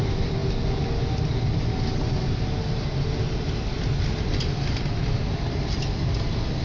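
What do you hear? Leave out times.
A moving tram, heard from inside the passenger car: a steady low rumble of the running tram.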